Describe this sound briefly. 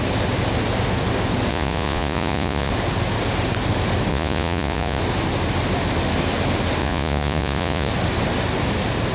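Steady rushing of wind and water from a small motorboat under way, with a low, even engine hum underneath.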